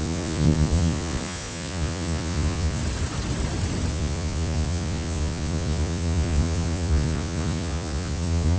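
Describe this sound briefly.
Steady heavy rain falling.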